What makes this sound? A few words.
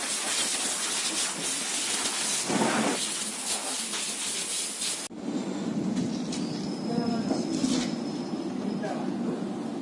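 water spray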